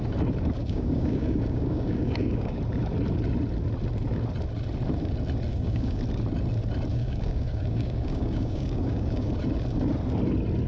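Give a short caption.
Steady wind rushing over the microphone of a moving bicycle, with the tyres rolling and crunching over a wet gravel path underneath.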